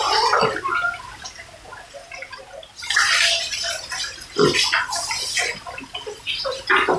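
Several piglets grunting and snuffling as they root together, with irregular short grunts and a louder noisy stretch a little before the middle.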